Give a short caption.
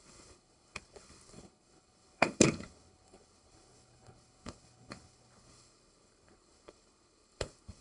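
Scattered light knocks and clicks of a wooden rolling pin being handled on a wooden board and worktable while a clay slab is rolled out and smoothed by hand.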